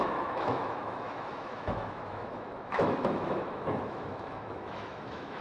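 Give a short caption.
Ice hockey play on the rink: a handful of sharp knocks from puck, sticks and boards.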